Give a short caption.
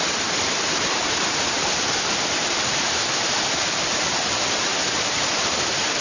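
Waterfall and rocky stream: water rushing steadily over boulders in one constant hiss.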